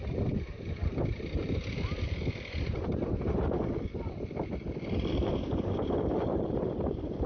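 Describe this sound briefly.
Gusty wind buffeting a phone's microphone outdoors, with indistinct voices of people nearby.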